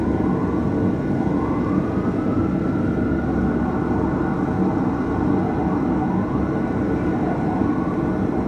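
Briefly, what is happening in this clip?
Steady city traffic noise.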